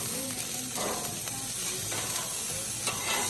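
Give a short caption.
Hamburger patties sizzling on a hot grill grate, with a few short scrapes of a metal spatula as they are turned over.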